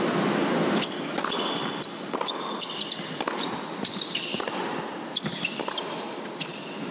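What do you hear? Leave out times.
A tennis rally on an indoor hard court: sharp racket-on-ball strikes and bounces, with many short high sneaker squeaks on the court surface.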